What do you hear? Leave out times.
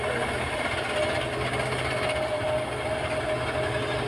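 New Holland 8060 combine harvester running as it cuts rice: a loud, steady, many-toned machine drone.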